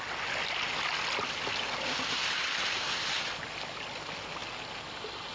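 Shallow seawater sloshing and splashing around hands and boots as seaweed is pulled up from the muddy shoreline, swelling for a couple of seconds before easing off.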